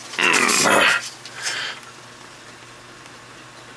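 A short vocal sound, under a second long, about half a second in, followed by a fainter one, over a faint steady low hum.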